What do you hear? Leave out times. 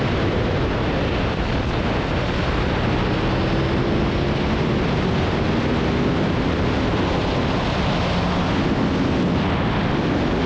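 Aprilia RS660's parallel-twin engine heard from onboard at speed, its pitch climbing several times as it pulls through the gears, under heavy wind rush on the microphone.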